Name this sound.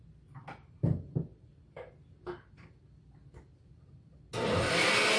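blender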